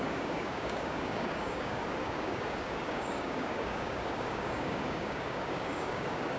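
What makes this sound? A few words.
ambient noise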